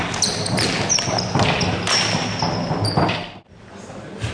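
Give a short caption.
Athletic shoes squeaking and thudding on a sports hall floor during footwork, with repeated sharp knocks.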